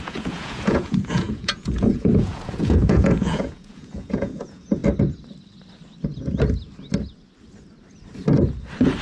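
Irregular knocks and thumps of gear and hands against a fishing kayak, coming in three bunches with short quiet pauses between them.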